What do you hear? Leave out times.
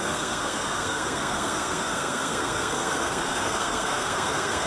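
Steady rush of churning water around a river-rapids raft, growing slowly louder.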